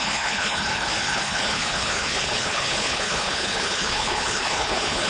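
Darjeeling Himalayan Railway narrow-gauge steam locomotive running, with a steady hiss of steam and train noise.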